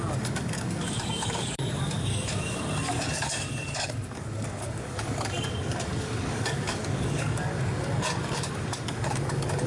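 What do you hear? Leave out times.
Steady street traffic noise with voices in the background, and scattered clinks of a ladle against the pot and cups as soup is served.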